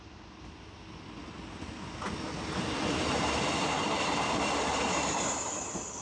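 A train passing on the rails: the rumble builds over a few seconds, peaks with a high, steady wheel squeal, then fades and cuts off suddenly near the end.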